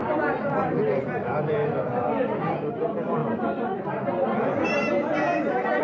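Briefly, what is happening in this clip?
Several people talking over one another: general chatter.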